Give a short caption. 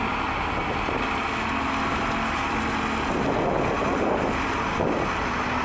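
Case 580L Turbo backhoe's turbocharged diesel engine running steadily as the machine drives around.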